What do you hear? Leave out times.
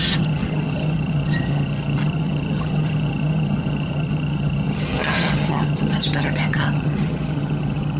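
Short scrapes and light clicks of nail-stamping tools on a steel stamping plate.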